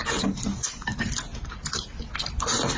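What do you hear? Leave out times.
Close-miked eating of spicy braised fish: wet chewing, mouth clicks and smacks, with a few longer slurps of food in a runny sauce.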